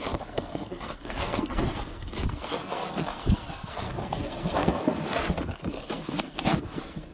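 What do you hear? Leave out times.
Close rustling of winter clothing and handling noise, with irregular knocks and crackles, as hands work with a fish and a bag right against the body-worn camera.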